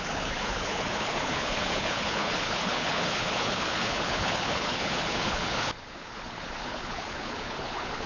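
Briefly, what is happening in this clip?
Steady rushing of a small waterfall, with several sudden jumps in level.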